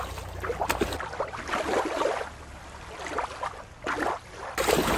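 Shallow water lapping at a rocky shoreline. About a second in it cuts to a killer whale splashing in a show pool, and the shore water sound comes back shortly before the end.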